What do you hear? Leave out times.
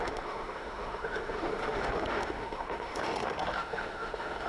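Mountain bike rolling along a dirt trail: a steady, slightly wavering high buzz from the bike runs throughout, over rattling from the rough ground.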